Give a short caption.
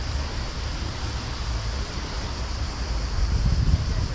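Outdoor park ambience heard from a moving bicycle: a steady hiss with a gusting low rumble of wind on the microphone, and faint chirps over it.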